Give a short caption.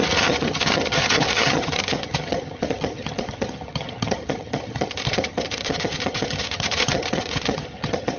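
Jorge Tarantula category II firework going off: a dense, unbroken stream of crackling pops with louder bangs scattered among them, as its bursts of crackling stars break overhead.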